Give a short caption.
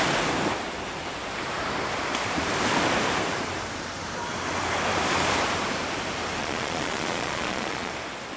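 Ocean waves and surf.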